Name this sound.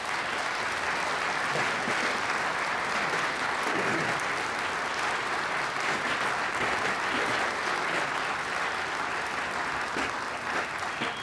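applause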